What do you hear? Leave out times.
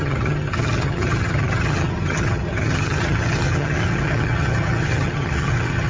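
Motor-vehicle engine sound, running with a deep steady rumble and uneven surges of revving.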